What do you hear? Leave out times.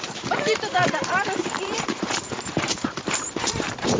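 A horse's hooves clip-clopping on a dirt trail in many irregular steps.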